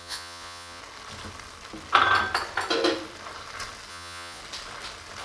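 Onion and spice mixture sizzling gently in a nonstick wok while it is stirred with a wooden spatula. A metal spoon clatters against the pan in a short burst about one and a half seconds in.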